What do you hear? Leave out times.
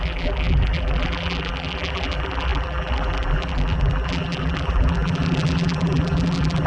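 Jet engines of a Boeing 767-316F freighter on its landing, a broad rushing noise with a high whine that grows steadily louder.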